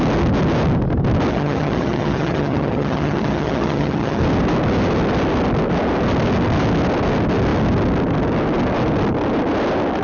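Wind blowing across the camera's microphone, a loud, steady noise that masks other sounds.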